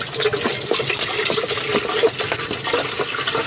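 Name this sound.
water pouring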